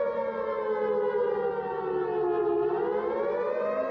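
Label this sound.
siren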